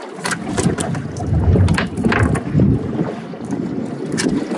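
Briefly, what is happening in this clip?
Wind gusting on the microphone, with a series of sharp clicks and knocks from fishing pliers and hands working a hook free of a small fish.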